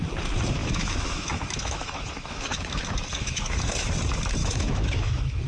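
Mountain bike descending a dirt and stone trail at speed: tyres rolling over dirt and stones, the bike rattling with frequent clicks and knocks, and wind buffeting the camera microphone. It eases off a little near the end.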